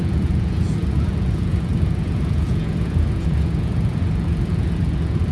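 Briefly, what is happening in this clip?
Inside-cabin running noise of an E4 series Max double-decker Shinkansen travelling at speed: a steady low rumble that does not change.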